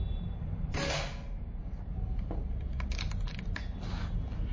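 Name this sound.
air rifle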